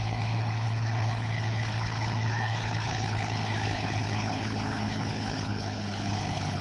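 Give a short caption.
Diesel farm tractor engine running steadily under load while pulling a tined cultivator through the soil.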